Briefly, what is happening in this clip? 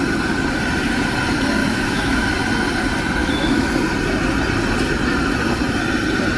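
Shrimp pakoras deep-frying in a large pan of hot oil, the oil bubbling and sizzling steadily over a constant low rumble.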